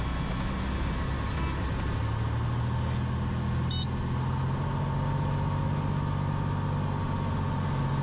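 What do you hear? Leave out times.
Single-engine light airplane's piston engine and propeller droning inside the cockpit through the landing and rollout.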